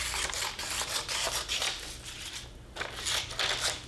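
Hand scissors snipping through a paper pattern, cutting roughly around its circles: a run of quick crisp snips with paper rustling, broken by a short pause about two and a half seconds in.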